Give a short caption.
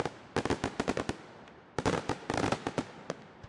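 Daytime aerial fireworks.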